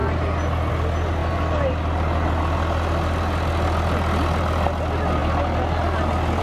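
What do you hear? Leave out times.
Farm tractor engine running with a steady low drone as it tows a passenger wagon past, with people's voices in the background.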